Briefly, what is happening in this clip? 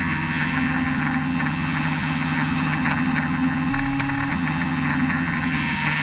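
Open-wheel race car's engine heard onboard at racing speed.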